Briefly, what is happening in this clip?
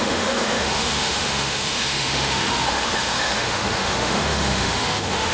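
Auto-rickshaw (trishaw) engine running steadily as the three-wheeler drives along, with a steady hiss of tyres on the wet road.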